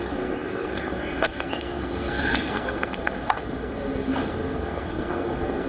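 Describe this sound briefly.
Insects chirping steadily in the background, a high, evenly pulsing trill.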